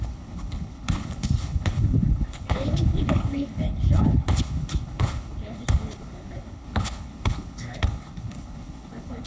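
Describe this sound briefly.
A ball being dribbled on a concrete driveway in a game of one-on-one.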